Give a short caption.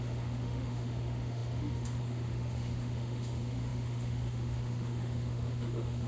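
A steady low hum that does not change, under faint, indistinct voices.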